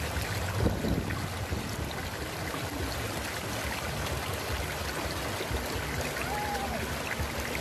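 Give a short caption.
Shallow river water rushing and splashing over rocks in a small rapid, a steady rush close to the microphone.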